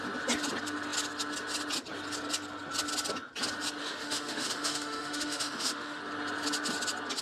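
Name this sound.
juicer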